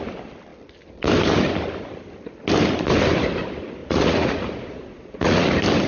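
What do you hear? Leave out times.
Evolution Fireworks consumer cake firing shot after shot.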